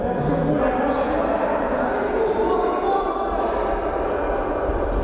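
Futsal ball being kicked and bouncing on a sports-hall floor, with players' voices calling out, all echoing in the large hall.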